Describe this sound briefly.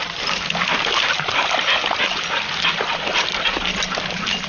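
Several dogs panting and moving about, with many short scuffs and crunching footsteps on gritty ground.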